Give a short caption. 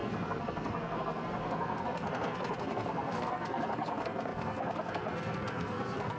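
Cabin noise of a small propeller plane landing on a sand beach.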